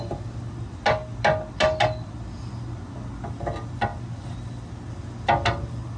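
A fish net's frame knocking against a clear plastic tub while scooping out mosquito larvae: four sharp knocks with a brief ringing tone in quick succession, then another knock or two near the end.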